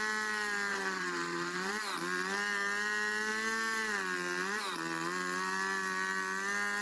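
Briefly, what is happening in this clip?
Stihl two-stroke chainsaw at full throttle, ripping lengthwise along a log in freehand milling.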